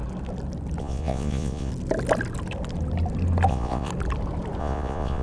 Kos, Greece, amongst the stones